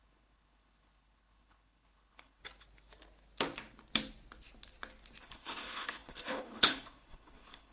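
Plastic CD jewel case being opened and handled: after a quiet start, several sharp plastic clicks and snaps, with a short stretch of scraping, rustling plastic about six seconds in.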